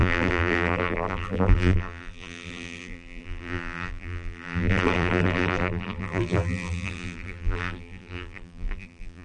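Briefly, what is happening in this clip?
A scuba diver breathing underwater.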